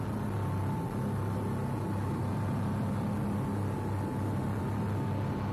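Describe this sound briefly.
Passenger speedboat running fast through rough water: a steady engine drone under a loud rush of water spray and wind breaking over the boat.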